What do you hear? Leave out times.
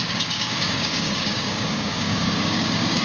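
Massey Ferguson 8S tractor running under load, pulling a Massey Ferguson 2270XD large square baler that is baling straw. The engine sound is steady, and the baler's mechanism adds a rhythmic clatter.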